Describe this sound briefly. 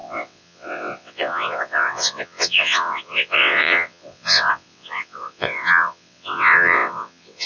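A boy whispering faintly in short phrases with pauses between them.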